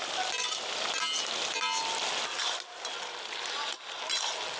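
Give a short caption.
Metal spatula stirring bottle gourd and fried shrimp in a metal kadai, clinking and scraping against the pan over a steady sizzle.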